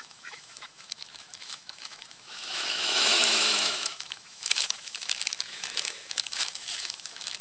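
Mallard ducks quacking. There is a louder swell lasting about a second and a half around the middle, and a run of scattered sharp clicks in the second half.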